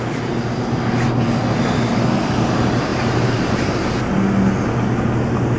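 A steady low machine hum under an even rushing background noise.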